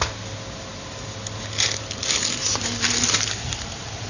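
Soft plastic packaging crinkling and rustling as a wrapped pack is handled, in a few bursts in the second half, with a sharp click just after the start. A steady low hum runs underneath.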